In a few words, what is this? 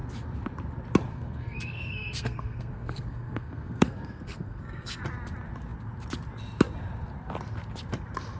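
tennis racket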